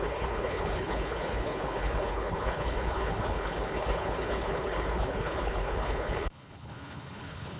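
Airliner cabin noise in flight: a steady deep rumble and rush of air with a constant hum. About six seconds in it cuts off abruptly to a quieter, steady cabin hum.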